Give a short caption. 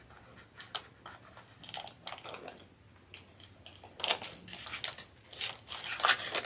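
Beads being handled and threaded by hand, with a plastic bag of beads crinkling.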